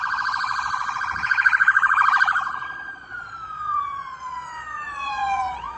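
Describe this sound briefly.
Police cruiser sirens from several passing cars at once, overlapping.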